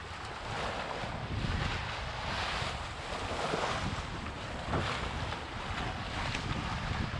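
Sea water rushing and splashing along the hull of a Contessa 26 sailboat under way, surging louder and softer as waves pass, with wind buffeting the microphone.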